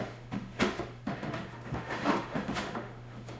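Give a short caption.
Cardboard box being opened and handled: flaps pulled back and the packaging shifted, giving irregular knocks and scraping rustles.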